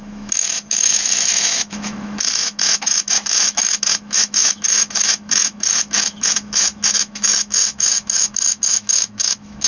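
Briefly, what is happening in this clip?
Electric arc welding on steel strut channel: a rapid crackling and sputtering over a steady hum, in a string of weld runs and tacks broken by brief pauses.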